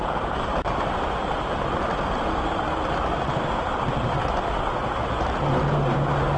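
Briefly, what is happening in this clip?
Model trains running on the layout's track close by, a steady noise of wheels and motors.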